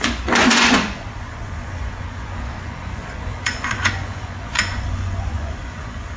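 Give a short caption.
Metal tools being handled while a cutting tool is swapped in a lathe's tool post.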